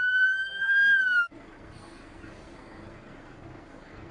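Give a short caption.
An emergency-vehicle siren wailing.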